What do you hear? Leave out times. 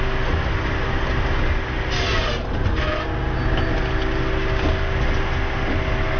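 Bells 4000 firewood processor running, heard from its cab: a steady machine and hydraulic drone.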